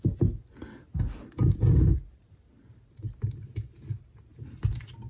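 Handling noise from a tuned port injection fuel rail assembly being worked by hand on a bench: a few dull knocks and thuds in the first two seconds, then scattered light clicks as a retainer is fitted.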